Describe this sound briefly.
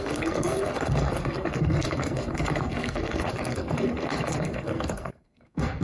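Silicone spatula stirring a simmering diced-tomato curry sauce in a pan: steady wet stirring and bubbling.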